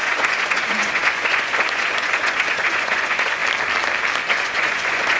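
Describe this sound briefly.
Audience applauding.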